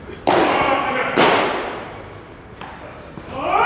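Pitched baseballs smacking into catchers' mitts in an indoor bullpen: two sharp pops about a second apart, each ringing off the hall. Near the end a man's voice calls out, and another pop lands right at the end.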